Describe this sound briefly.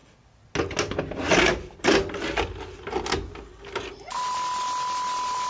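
A short, loud beep.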